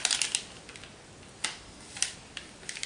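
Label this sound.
plastic bag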